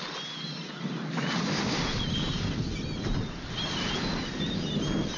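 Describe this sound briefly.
Small waves washing onto a pebble beach.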